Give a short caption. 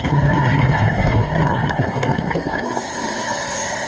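Scuba diver breathing through a regulator underwater.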